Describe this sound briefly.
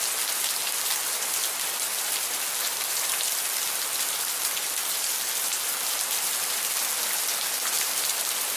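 Steady rain: an even hiss of falling drops with fine pattering, strongest in the high end and unchanging throughout.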